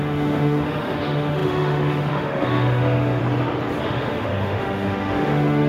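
Indoor shopping-mall ambience: a steady wash of distant voices and bustle, with low held tones underneath that step to a new pitch every second or so.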